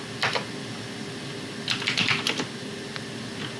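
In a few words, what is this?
keyboard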